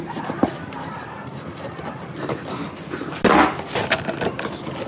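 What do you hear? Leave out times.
Sharp wooden knocks and taps from pieces of pallet wood being handled and fitted, scattered irregularly.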